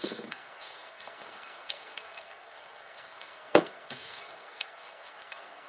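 Small cardstock die-cut pieces being handled on a craft table: two sharp taps, one at the start and one about three and a half seconds in, with short papery swishes and faint ticks between.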